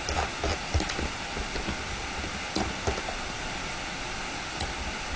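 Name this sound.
computer mouse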